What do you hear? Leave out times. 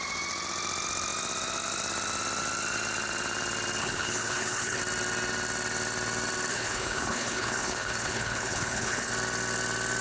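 Hirobo CH-47 Chinook electric RC helicopter's motor and twin rotors spooling up.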